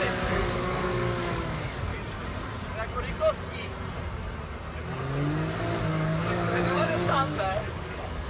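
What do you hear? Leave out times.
Can-Am Maverick side-by-side's Rotax V-twin engine driven hard, heard from inside the cabin, its revs climbing and dropping again and again through the gears and bends. A single sharp knock comes late on.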